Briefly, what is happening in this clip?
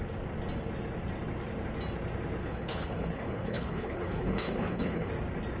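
A steady low mechanical rumble of a moving vehicle.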